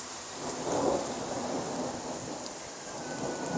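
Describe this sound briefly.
Thunder rumbling.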